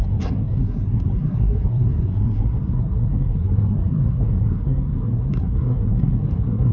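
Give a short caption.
Car on the road, a steady low rumble of engine and road noise with a regular light ticking through the first part.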